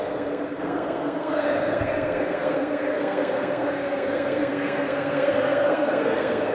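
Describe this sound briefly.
A few isolated sharp knocks of a table tennis ball on table and paddle, over a steady hum and murmuring voices in a large hall.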